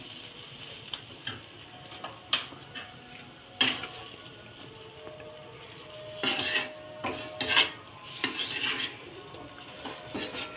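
Steel spoon scraping and clinking against a stainless steel kadai as a crumbly lentil and bean stir-fry is turned over, in irregular strokes with a busy run of scraping in the second half and a sharp clink near the end. A faint sizzle of the mix frying runs underneath.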